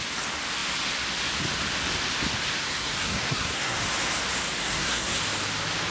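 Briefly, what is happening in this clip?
Thunderstorm squall.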